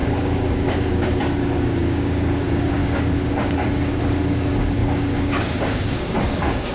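Interior sound of a Kintetsu 1200 series electric train slowing into a station: a steady hum and rumble with a few clacks of the wheels over rail joints. About two-thirds of the way through the hum cuts off and a hiss takes over as the train rolls slowly along the platform.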